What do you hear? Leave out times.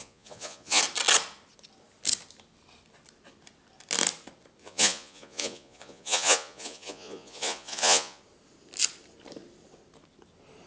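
Adhesive tape being peeled off a sealed container lid, in about a dozen short rasping pulls with pauses between them.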